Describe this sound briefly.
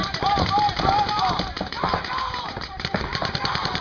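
Many paintball markers firing in rapid, continuous strings, a dense popping that starts abruptly and keeps up throughout. Players' voices shout over the fire.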